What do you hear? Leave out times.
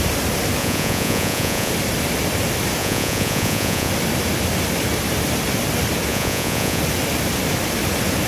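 A small mountain river rushing, a steady hiss of flowing water.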